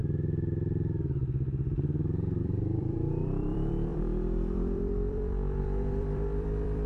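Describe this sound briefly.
CFMoto 400NK's parallel-twin engine heard from the rider's seat.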